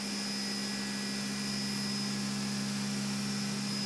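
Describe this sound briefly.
Doosan Mynx 5400 vertical machining center's 8,000 rpm spindle spinning up.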